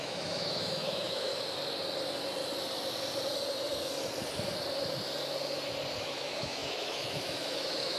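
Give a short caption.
Aken DW2000 1650 W electric pressure washer running with a foam cannon fitted, spraying foam onto a car: a steady, loud hiss of spray over the motor's even whine.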